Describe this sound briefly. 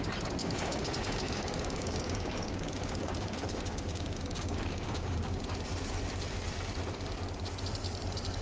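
EMD SW8 switcher locomotive's diesel engine running at low speed as it passes.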